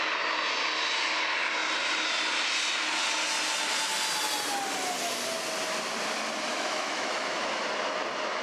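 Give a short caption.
Airbus A300-600ST Beluga's two General Electric CF6 turbofan engines on final approach, passing low overhead.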